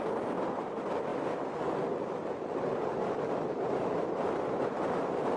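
Storm surf breaking along a sandy shore, a loud steady wash of noise, with strong wind blowing across the microphone.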